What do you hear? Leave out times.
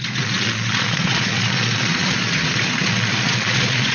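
Model passenger train's wheels rolling along the track, a steady crackling rush over a low hum.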